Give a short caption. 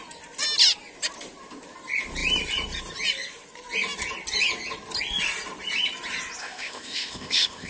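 A colony of Bengalese finches chirping, a steady stream of short, high calls overlapping from several birds, with bursts of wing flapping.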